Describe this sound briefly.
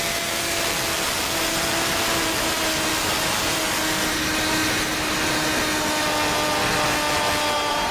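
A radio football commentator's drawn-out goal cry of "gol" for a Colo Colo goal.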